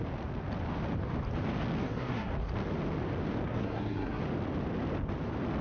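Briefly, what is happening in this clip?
Mountain bike riding fast down a dirt trail, heard from a camera on the rider: steady wind noise on the microphone over the sound of the tyres on packed dirt, with small clicks and rattles from the bike.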